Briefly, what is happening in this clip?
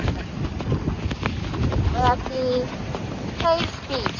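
Wind buffeting the phone's microphone with a constant low rumble and hiss.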